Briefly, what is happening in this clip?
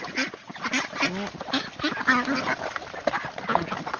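A flock of farm poultry calling, many short calls overlapping.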